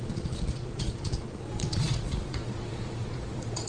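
Typing on a computer keyboard: irregular key clicks, busiest in the first couple of seconds and sparser after, over a low steady hum.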